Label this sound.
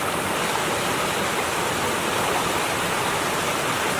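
water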